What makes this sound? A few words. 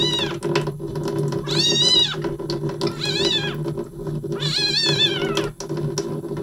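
kitten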